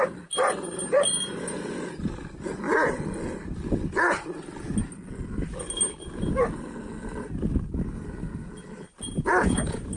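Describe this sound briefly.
Large Kangal shepherd dogs barking in short, deep barks.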